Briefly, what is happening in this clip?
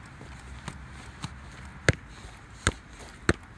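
A leather football being juggled.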